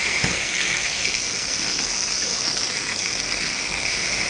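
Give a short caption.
Steady rain hiss with scattered small drips and taps.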